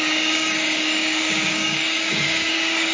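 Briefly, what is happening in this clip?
Electric mixer running steadily with its beaters in a bowl of dry cookie-dough ingredients (flour, sugar, butter, black tea). It makes a constant motor whine that creeps slightly higher in pitch.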